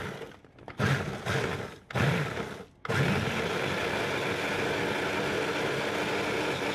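Small electric food processor grinding salt and vinegar potato chips toward a powder. It is pulsed three times in short bursts, then run steadily for about five seconds before stopping near the end.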